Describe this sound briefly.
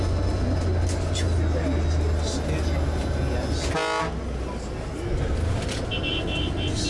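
Bus engine running steadily, heard from inside the cabin, with city street noise.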